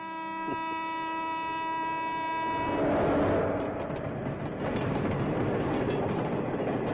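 A train horn sounds one long, steady blast for about three and a half seconds. It gives way to the loud, rushing noise of a passenger train passing close by.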